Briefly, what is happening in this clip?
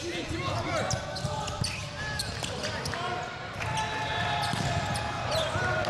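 Volleyball being played in a sports hall: players' voices calling and talking throughout over a general din, with sharp smacks of the ball being struck.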